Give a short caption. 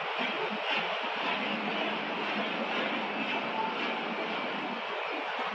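Steady running noise of a corn curl snack production line's conveyors and machinery, with a fast, irregular rattle underneath.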